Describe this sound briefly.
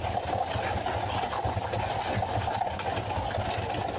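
Fishing boat's engine running steadily, an even, unbroken drone.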